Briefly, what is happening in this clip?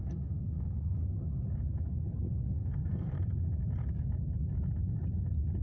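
Steady low rumble of a car driving slowly over rough, patched pavement, heard from inside the cabin, with scattered light clicks and knocks.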